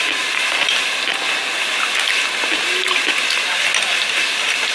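Spoons and fingers clicking and scraping against ceramic bowls and plates during a meal, many small sharp taps over a steady high hiss.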